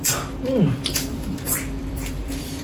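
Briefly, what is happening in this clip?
Close-up hand-eating sounds: chewing and lip smacks, with fingers squishing rice against a plate, and a few short sharp clicks.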